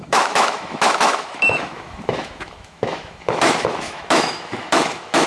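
Handgun shots fired in quick pairs and short strings, about a dozen in all. Twice a brief high ring follows a shot, typical of a steel target being hit.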